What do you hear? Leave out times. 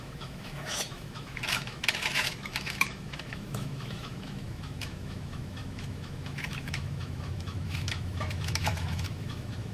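Kitchen utensils clicking and scraping against a stainless steel mixing bowl and a metal baking tray as soft cookie dough is worked, scooped out and pressed.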